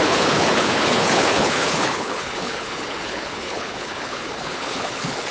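Ocean waves breaking and washing as surf, loudest for the first two seconds and then easing to a softer wash.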